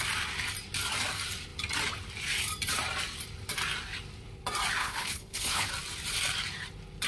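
A metal ladle stirring sea snails in water in a wok as they are parboiled: the hard shells clink and rattle against the ladle and the pan in repeated scraping strokes.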